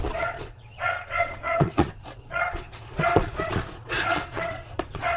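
A small dog yapping over and over in quick runs of two or three high-pitched barks. There is a single sharp knock about one and a half seconds in.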